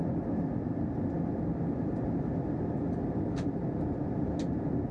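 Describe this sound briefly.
Steady cabin noise inside an Airbus A320 on approach: the hum of its IAE V2500 engines and rushing airflow, unchanging throughout.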